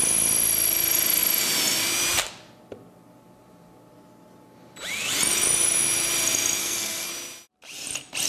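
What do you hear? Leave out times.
Cordless drill boring shelf-pin holes into a cabinet side panel.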